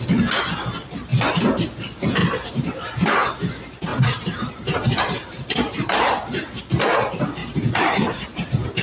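The rhythmic sound of people doing jumping jacks on a padded mat floor: a landing and a hard breath at each jump, about one a second.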